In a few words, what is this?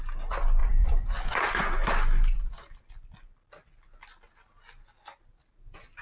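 card box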